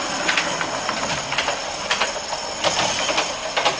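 Stuart Models Iver gas-fired live-steam garden railway locomotive running slowly with a load: a steady hiss with sharp clicks about twice a second.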